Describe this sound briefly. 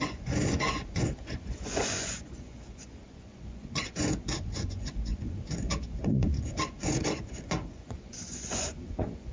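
Graf von Faber-Castell Classic fountain pen nib scratching across textured paper, in short, irregular strokes with brief pauses between them as cursive letters are written.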